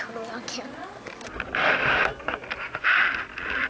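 Indistinct voices, then a few short bursts of hissing, rustling-like noise and one sharp click about one and a half seconds in.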